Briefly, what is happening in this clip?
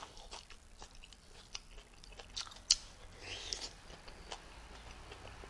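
Close-up chewing of fried chicken wing and rice on a collar microphone, with many short mouth clicks.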